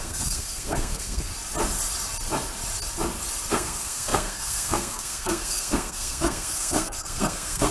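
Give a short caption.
Pannier tank steam locomotive L150 working a train past at close range.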